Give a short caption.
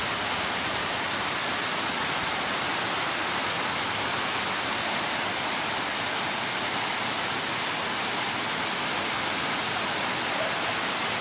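Heavy rain falling in a steady downpour, an even, unbroken hiss of water that never lets up.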